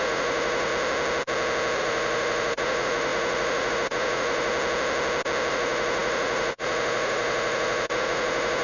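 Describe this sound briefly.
A steady, dense wall of hum-like noise from the 'I'm Peppa Pig' voice clip layered over itself so many times that no words can be made out, broken by very brief dropouts.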